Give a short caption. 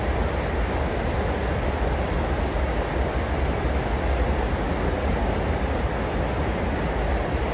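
Steady, loud background rumble with a low hum underneath.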